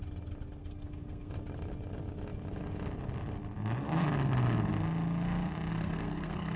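Car engine rumbling low at idle, then revved hard about three and a half seconds in: the pitch climbs and falls, then holds steady at a higher rev.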